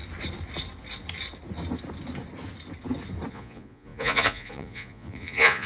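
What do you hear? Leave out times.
Popcorn kernels rattling inside a glass jar as it is tilted and shaken by hand, in two spells of rapid rattling.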